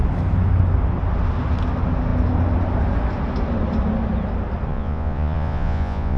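Steady outdoor background noise of distant road traffic, a low rumble, with a faint engine hum through the middle.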